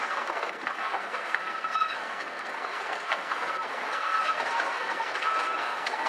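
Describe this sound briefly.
Running noise of a moving 15-inch gauge miniature railway train heard from an open carriage.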